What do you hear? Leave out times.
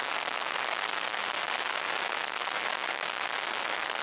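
Wind noise on the onboard microphone of a Can-Am Ryker riding at road speed: a steady, crackling rush that holds even throughout.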